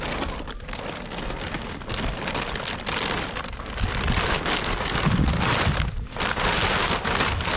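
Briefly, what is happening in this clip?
Rain falling steadily, a dense hiss packed with drop hits.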